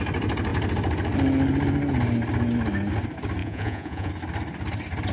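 Diesel tractor engine of a Powertrac Euro 50 running steadily while towing a thresher. A tone in its note steps down in pitch about halfway through, and the sound grows a little quieter as the tractor moves away.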